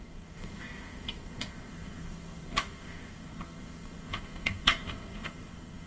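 Irregular metallic clicks and clinks from a half-inch drive wrench and socket being set onto the cylinder head bolts and turned a quarter turn to loosen them. The two sharpest clicks come about three seconds in and about five seconds in.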